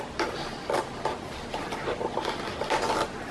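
Folding knife blade slitting the tape seal on a cardboard processor box: a run of light scratches and ticks, with a longer scrape about two and a half seconds in.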